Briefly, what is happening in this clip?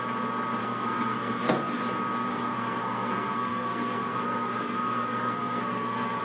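Machine-tool spindle running steadily with a constant whine while a 1-inch twist drill is fed into a tractor axle housing.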